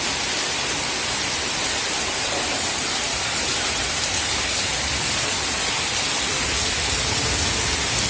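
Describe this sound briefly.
Heavy monsoon rain falling steadily, a dense hiss of rain on roofs, ledges and leaves.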